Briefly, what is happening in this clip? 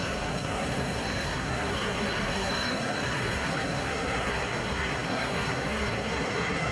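Steady jet aircraft engine noise: a rushing roar with a high whine on top.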